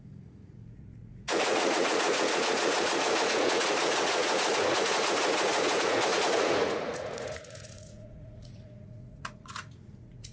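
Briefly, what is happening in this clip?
Noveske Infidel Gen 4 AR-15 with a blast deflector fired semi-automatically as fast as possible through a full magazine.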